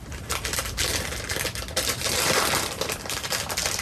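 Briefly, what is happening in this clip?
Clear plastic bag crinkling and rustling as it is handled and pulled at to open it. The crackling comes in bursts.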